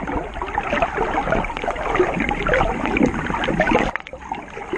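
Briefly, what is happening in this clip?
Muffled underwater sound through a camera submerged with swimmers: bubbling and dense fine crackling.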